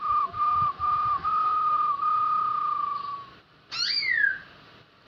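Caged laughingthrush (khướu mun) singing: a run of clear repeated whistled notes that merge into one long held whistle, then after a short pause a louder whistle that sweeps up and falls away.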